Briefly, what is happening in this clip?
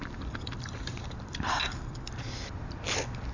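Eating sounds.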